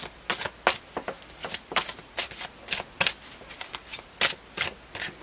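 A deck of tarot cards being shuffled by hand, the cards slapping down in a quick, uneven run of strokes, about three a second.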